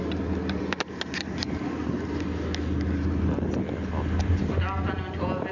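Bus engine idling: a steady low hum that eases off about five seconds in, with a few sharp clicks early on and brief voices near the end.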